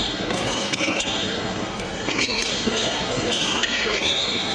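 Sports shoes squeaking in short chirps on a wooden sports-hall court, many times and from several directions, over a steady murmur of crowd chatter in a large echoing hall, with a few sharp clicks.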